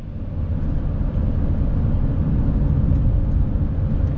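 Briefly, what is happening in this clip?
Steady road and engine noise of a vehicle cruising on a highway, heard from inside the cab.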